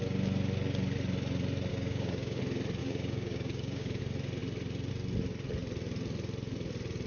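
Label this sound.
lawn mower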